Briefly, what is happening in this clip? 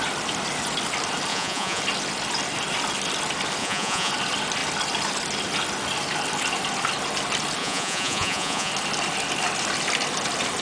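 Steady trickling and splashing of water circulating through a saltwater reef aquarium's filtration, with small crackles of bubbles.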